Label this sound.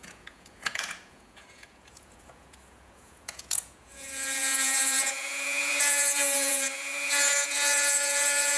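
rotary tool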